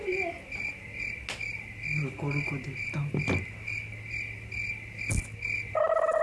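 A cricket chirping steadily, about two chirps a second, with a few faint knocks. About six seconds in, the chirping cuts off and a loud, steady tone sounds for just over a second.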